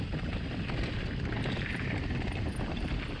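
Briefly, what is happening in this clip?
Mountain bike descending a dirt enduro trail at speed.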